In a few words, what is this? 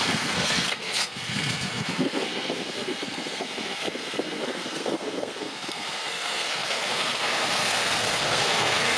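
firework fountain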